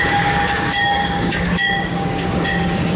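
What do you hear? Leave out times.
Grade-crossing bell ringing in steady, even strokes while a CSX freight led by GE C40-8 and AC4400CW diesel locomotives approaches and passes, its rumble growing louder.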